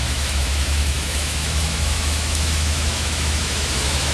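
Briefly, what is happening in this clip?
Wet-weather city traffic: tyres hissing on wet roads and passing vehicles, over steady rain noise.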